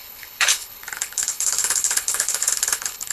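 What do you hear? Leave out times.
A sharp metallic click.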